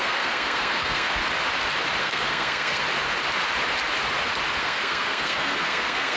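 Steady hiss of small waves washing onto a flat sandy beach, mixed with wind, with a few faint clicks.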